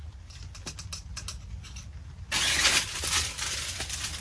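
A run of light clicks, then, about halfway through, a louder crinkly rustling of a yellow plastic bag being picked up and handled.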